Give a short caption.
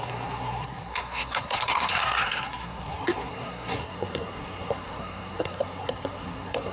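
Ice scooped from the ice bin and tipped into a plastic measuring cup of milk tea.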